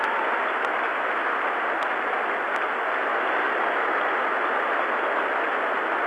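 Steady crowd noise of a packed stadium, an even wash of cheering and clapping with no single sound standing out.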